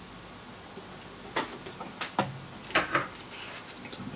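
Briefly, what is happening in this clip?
A handful of sharp clicks and taps.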